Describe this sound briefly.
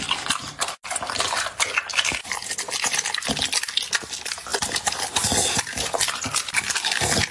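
A dog eating raw chicken and beef: wet smacking and chewing with a steady stream of clicks and crunches.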